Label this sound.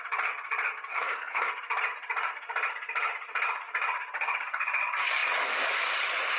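tractor engine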